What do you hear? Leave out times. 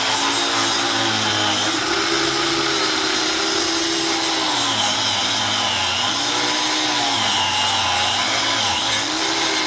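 Angle grinder with a cutoff wheel cutting through a quarter-inch-thick steel bar. It runs steadily, and its whine dips and recovers several times as the wheel is pressed into the cut.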